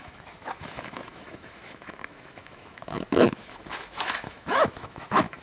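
Handling noise from a black fabric camera case being moved and rubbed by hands close to the microphone: a run of uneven rustles and scrapes, loudest from about three seconds in.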